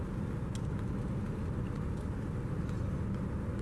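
Steady low outdoor background rumble with a few faint ticks.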